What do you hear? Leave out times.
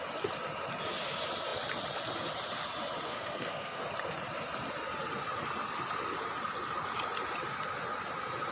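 Steady splashing and churning of water as a crowd of carp and tilapia feed at the pond surface.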